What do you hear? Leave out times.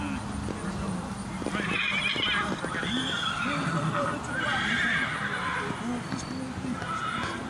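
A horse whinnying.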